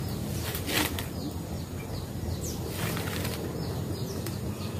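Small bird chirping steadily in short, high, falling notes, two or three a second. Two brief rustling bursts come about a second and a half and three seconds in, fitting the tethered sooty-headed bulbul lure bird flapping its wings.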